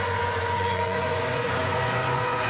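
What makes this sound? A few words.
race car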